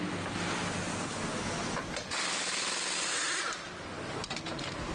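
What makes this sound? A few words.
air jack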